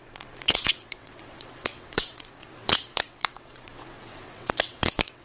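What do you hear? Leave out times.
Flush-cut side cutters snipping and snapping support material off a 3D-printed plastic ball bearing: irregular sharp clicks and cracks with short scraping sounds in between.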